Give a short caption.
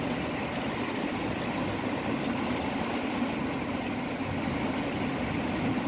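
Heavy rain falling in strong, gusty wind: a steady rushing noise.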